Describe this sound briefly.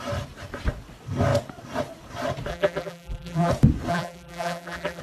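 Loop carving tool scraping flutes into an unfired clay bowl.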